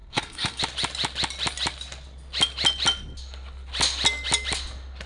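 Airsoft rifle firing rapid single shots, a sharp click each, several a second in short strings with a couple of brief pauses. Twice there is a short ringing ping.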